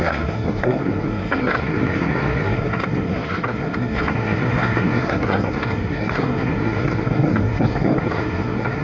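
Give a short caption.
Wind buffeting the microphone over choppy river water lapping against a kayak's bow, with frequent small splashes.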